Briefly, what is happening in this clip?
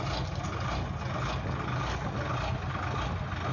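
Railway tower wagon's diesel engine idling steadily.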